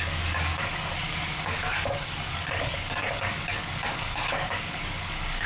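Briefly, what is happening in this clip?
Bean sprouts being stir-fried in a non-stick wok: a plastic spatula scrapes and knocks against the pan in irregular strokes, with a light sizzle of frying, over a steady low hum.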